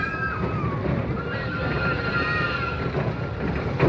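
Roller coaster train running, heard from on board: a low rumble with wind on the microphone and several high wavering squeals over it. A sharp knock comes near the end.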